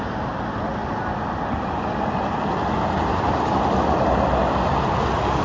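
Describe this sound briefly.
Street traffic.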